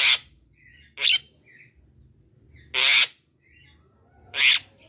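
Javan myna (jalak kebo) giving four loud, harsh, rasping calls about every one and a half seconds, with soft short chirps in between.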